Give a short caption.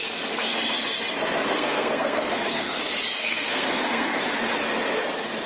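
Freight train's autorack and tank cars rolling past at close range: a loud, steady rumble and clatter of steel wheels on rail, with thin high-pitched wheel squeals coming and going.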